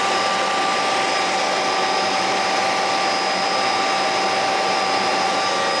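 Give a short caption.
Cabin noise of an MD 500 helicopter in flight: the Allison 250 turboshaft's steady whine over a constant rush of rotor and airflow, heard from inside the cockpit.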